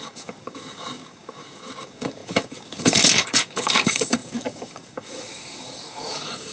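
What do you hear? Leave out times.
Pen or pencil scratching on paper in quick, irregular strokes while drawing.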